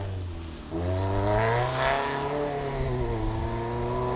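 A car engine revving hard on a slalom run. It eases off briefly just under a second in, then picks up again, rising and falling in pitch with each gear and throttle change, and stops abruptly near the end.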